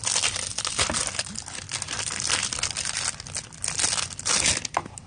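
Clear plastic wrapper crinkling in irregular crackles as it is peeled off a small cardboard jewelry box.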